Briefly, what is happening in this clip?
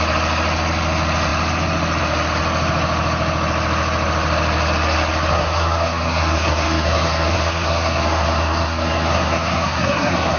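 The diesel engine of a John Deere rubber-tracked tractor running steadily.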